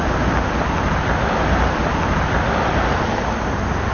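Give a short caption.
Steady city road traffic: the continuous rumble and hiss of passing cars and other vehicles.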